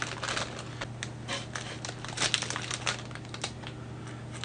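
Plastic fish-shipping bags crinkling and rustling as they are handled and unwrapped, in irregular crackles that are loudest right at the start.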